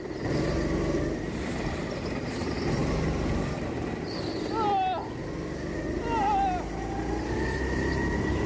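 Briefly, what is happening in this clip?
Go-kart engine running hard, its pitch rising again and again as the kart accelerates along the track.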